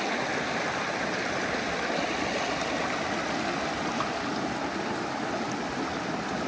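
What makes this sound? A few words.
creek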